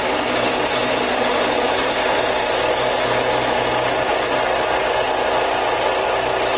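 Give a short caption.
Central Machinery 1 HP 4 x 6 in. horizontal metal-cutting band saw running steadily with its blade cutting through 1-inch steel angle iron.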